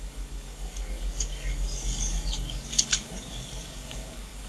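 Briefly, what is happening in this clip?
Computer keyboard being typed on.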